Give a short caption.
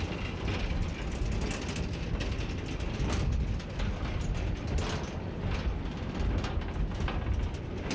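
A rake of steel open mineral wagons, with a brake van at the rear, rolling past at close range. Their wheels and couplings keep up a steady rumble with constant clicking and clanking.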